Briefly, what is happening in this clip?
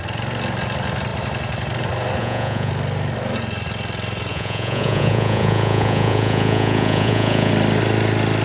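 Briggs & Stratton 725EXi 190cc engine on a string trimmer mower being pull-started.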